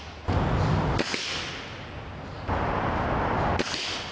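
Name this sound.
air rifle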